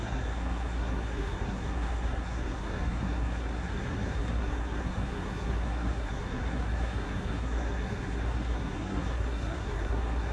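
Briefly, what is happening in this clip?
A tugboat's diesel engines running steadily, a loud low rumble with a faint high whine above it.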